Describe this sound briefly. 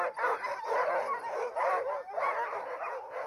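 A pack of harnessed sled dogs barking, yelping and whining, many at once without a break, as they strain at the gangline.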